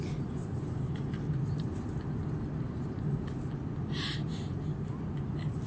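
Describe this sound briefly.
Airliner cabin noise in cruise: a steady low drone of engines and airflow.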